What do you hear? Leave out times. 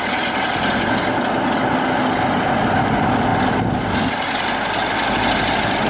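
Class 47 diesel locomotive 47802 pulling away with its coaches.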